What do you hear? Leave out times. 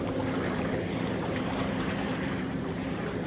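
Small ripples lapping gently in shallow lake water at the shore, with many soft little splashes and a low steady hum underneath.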